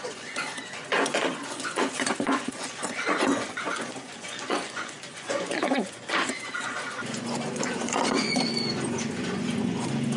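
Workshop noise: handling clatter with four sharp knocks a second or more apart. About two-thirds of the way through, a motor starts running with a steady hum.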